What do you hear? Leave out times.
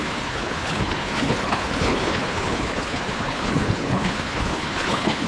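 Rough sea waves surging and splashing between concrete tetrapod blocks: a steady rushing wash of water. Wind gusts on the microphone mix in.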